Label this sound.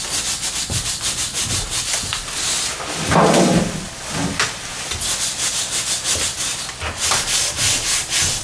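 scraper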